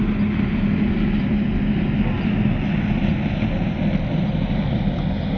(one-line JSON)
{"title": "urk: staverse kade - the city, the country & me: beach opposite industrial harbour", "date": "2013-06-11 19:39:00", "description": "evening ambience\nthe city, the country & me: june 11, 2013", "latitude": "52.66", "longitude": "5.60", "altitude": "1", "timezone": "Europe/Amsterdam"}